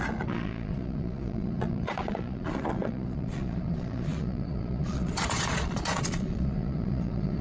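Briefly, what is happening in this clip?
Small machined metal parts (steel collars, bushings and brass fittings) clinking and clacking against each other and the plastic bin as they are picked up and handled. The clicks come irregularly.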